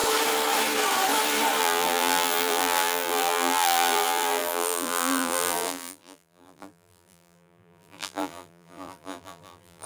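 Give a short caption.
A drill-driven hole saw cutting through the thin steel shell of a refrigerator compressor.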